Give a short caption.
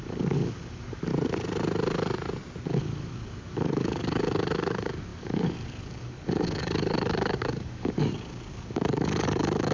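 Black-and-white domestic cat purring loudly close to the microphone, the purr swelling and fading with each breath in and out.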